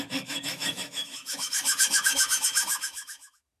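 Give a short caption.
A few sharp clicks and knocks of small metal parts handled on a wooden bench.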